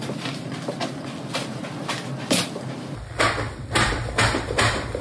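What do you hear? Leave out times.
Wet microfiber spin mop pushed back and forth over soapy hardwood floorboards: a steady stream of short wet clicks.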